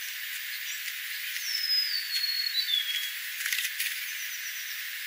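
Golden-crowned sparrow singing three clear whistled notes, each lower than the last, over about a second and a half. A short burst of clicks follows, the California scrub-jay pecking at seed on the ground, over a steady hiss.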